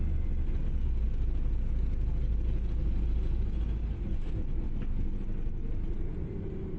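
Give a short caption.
MAZ-103 city bus heard from inside its cabin while driving: a loud, steady low engine drone with road noise.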